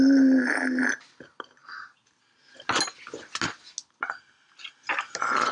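Air blown through a drinking straw into a pot of soapy paint, bubbling and crackling, with a few sharp clicks of straws and pots around the middle. A held hummed voice opens it for about a second.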